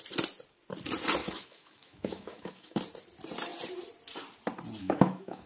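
Clear plastic shrink wrap being peeled and torn off a cardboard router box, crinkling irregularly as the box is handled.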